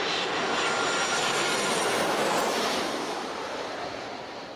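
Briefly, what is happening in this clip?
Jet airliner passing low overhead on final approach to land.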